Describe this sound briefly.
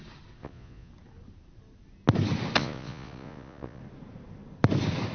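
Display fireworks bursting overhead: about eighteen sharp bangs at uneven intervals, each trailing off.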